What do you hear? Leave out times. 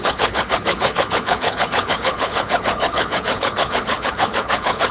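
Electric chaff cutter running, its blade flywheel chopping fodder stalks fed into it in a fast, even, steady rhythm.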